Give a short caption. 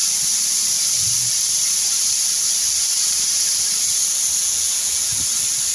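Waterfall cascading down a rock face: a steady rushing hiss of falling water.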